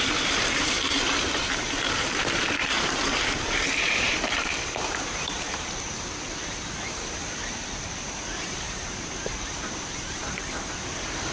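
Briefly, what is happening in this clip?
Mountain bike rolling over a rough dirt trail, its tyres crunching on gravel with scattered sharp clicks and knocks.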